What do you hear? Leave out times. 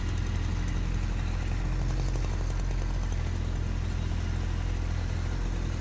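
Kubota B2601 compact tractor's three-cylinder diesel engine running steadily while it works the grapple on logs.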